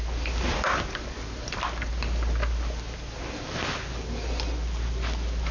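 Light taps, clicks and soft knocks of fresh lasagne sheets and a spoon being handled in a baking tray, with a few sharper knocks spread through, over a steady low hum.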